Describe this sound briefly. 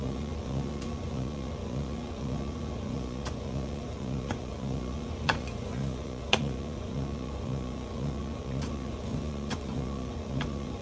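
An engine running steadily with a regular low throb, and a scattering of sharp clicks or knocks over it.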